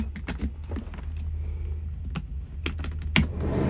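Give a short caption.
Keys jangling and dash switches clicking.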